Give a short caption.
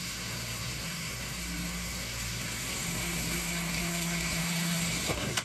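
Cordless DeWalt drill driving a Milwaukee hole dozer hole saw into the steel roof panel of a Sprinter van. A short burst comes first.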